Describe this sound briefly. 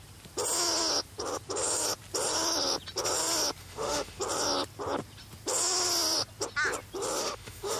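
Striped skunk calls.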